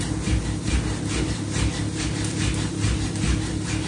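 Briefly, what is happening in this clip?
Chef's knife slicing fresh mint leaves on a plastic cutting board.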